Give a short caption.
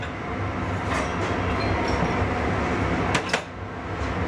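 Steady mechanical rumble and hiss with a few sharp knocks.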